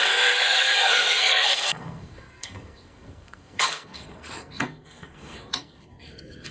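Angle grinder with a cut-off disc running and cutting through the end of a steel flat bar, a loud steady whine that stops abruptly about two seconds in. Then three sharp knocks about a second apart.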